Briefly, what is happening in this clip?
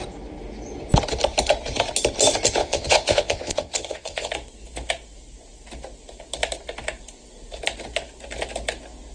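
Typing on a Mofii Sweet wireless keyboard with round typewriter-style keycaps.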